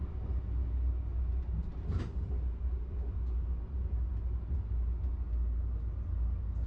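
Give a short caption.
Steady low rumble of a Renfe Class 112 high-speed train in motion, heard inside the passenger car.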